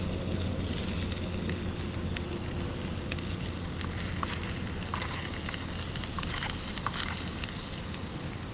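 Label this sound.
frying fish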